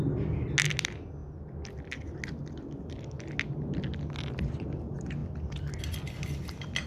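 A cat eating close to the microphone: a run of sharp, irregular crunches and clicks, typical of a cat chewing dry food, over a steady low rumble.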